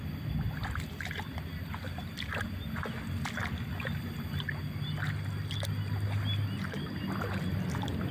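Steady low hum of a motor running, with scattered short clicks and taps over it.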